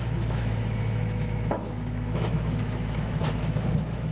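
SANY compact excavator's diesel engine running steadily, with several sharp wooden knocks from timber debris being handled in the rubble.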